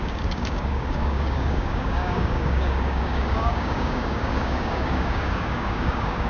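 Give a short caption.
Street traffic noise: a steady low rumble of road traffic, with a few faint voices of people nearby.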